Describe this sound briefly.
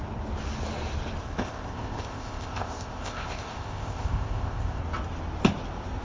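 Potting soil being spread by hand and with a garden trowel in a plastic tub: faint scattered scrapes and rustles over a steady low outdoor rumble.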